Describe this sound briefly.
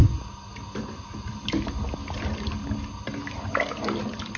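A wooden spoon stirring cubed potatoes in a large steel pot of water, the water sloshing.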